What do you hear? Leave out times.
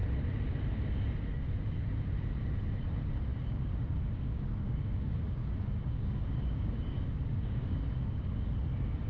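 Shinkansen bullet train running at speed through a tunnel, heard from inside the passenger cabin: a steady, loud rumble with a faint high whine above it.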